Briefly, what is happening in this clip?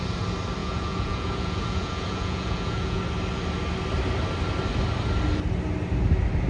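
Airbus A320neo's Pratt & Whitney PW1100G geared turbofans running at low power as the airliner taxis: a steady whine over a rumbling noise.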